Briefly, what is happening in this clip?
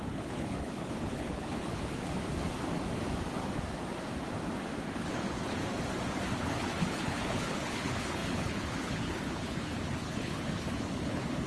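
Ocean surf: a steady rush of waves breaking and washing up a shallow beach, with wind rumbling on the microphone.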